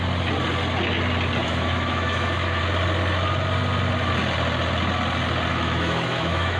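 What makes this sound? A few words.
diesel engine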